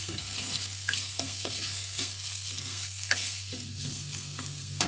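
Chopped onion and rice sizzling in hot oil in a pot while a spatula stirs and scrapes through them, with a few sharp knocks about five seconds in.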